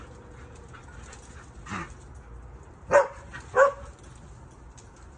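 A dog barking during play: one softer bark about two seconds in, then two loud barks a little over half a second apart.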